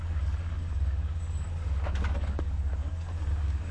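Jeep Wrangler engine running at low revs, a steady deep rumble. A few short knocks come about two seconds in.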